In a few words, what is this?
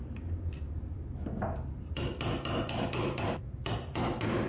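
hacksaw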